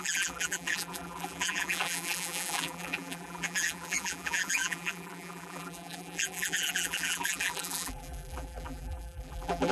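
Quick clusters of small plastic clicks and rubbing as the iris motor assembly of a projector is handled and seated back into place, in bursts of about a second with short pauses between.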